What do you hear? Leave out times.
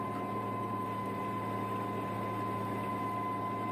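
International 3588 2+2 tractor's six-cylinder turbo diesel running steadily under load while pulling a 25-foot disc through corn stubble, with a steady high whine over the engine drone.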